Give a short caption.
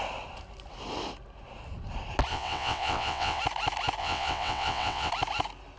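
Airsoft electric rifle firing on full auto.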